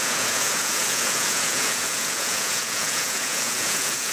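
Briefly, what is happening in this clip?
Oil sizzling in a large pilaf kazan.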